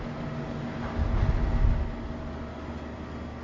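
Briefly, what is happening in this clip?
City side-street traffic sound.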